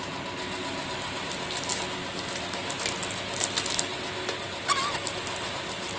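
Clear plastic bag crinkling and rustling in short scattered crackles as a baby monkey grabs and tugs at it, with a brief high squeak about four and a half seconds in.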